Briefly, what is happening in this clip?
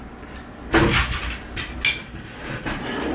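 A kitchen drawer is pulled open and things on the counter and in the drawer are handled.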